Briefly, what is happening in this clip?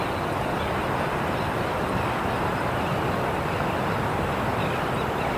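Steady outdoor background rumble with a few faint, distant bird chirps.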